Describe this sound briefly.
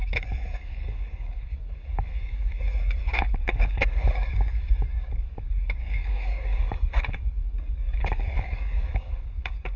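Skateboard wheels rolling and carving on a smooth concrete bowl, a steady rumble broken by frequent sharp clicks and knocks from the board and trucks.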